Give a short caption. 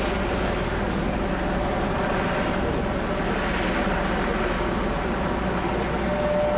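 Police helicopter circling overhead: a steady, loud drone of rotor and engine.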